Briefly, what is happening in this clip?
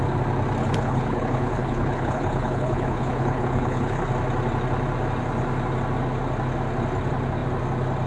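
Aerial ladder fire truck's diesel engine running steadily at low speed as the truck is driven slowly, a constant low drone.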